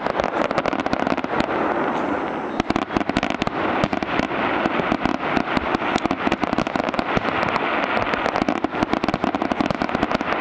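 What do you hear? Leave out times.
Aerial fireworks display: many shells bursting in quick succession, a dense, unbroken run of bangs and crackling.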